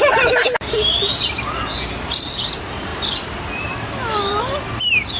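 A brief shrill cry, then rainbow lorikeets chirping and squawking, many short high calls with a sharp rising squawk near the end.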